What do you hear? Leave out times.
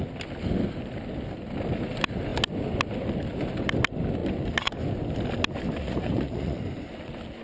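Ibis Mojo HD full-suspension mountain bike rolling fast down a dry dirt trail: a steady rumble of tyres on dirt, with scattered sharp clicks and knocks from the bike over bumps.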